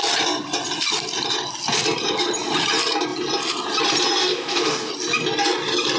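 Small electric farm vehicle driving over dry grass and leaves while towing a seeder: a steady motor hum under irregular rushing and scraping from the tines and wheels working through the dry ground cover.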